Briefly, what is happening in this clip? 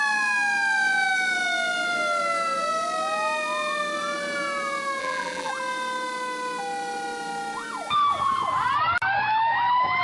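Fire engine sirens across several spliced clips.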